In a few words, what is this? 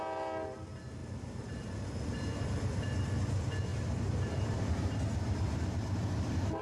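locomotive horn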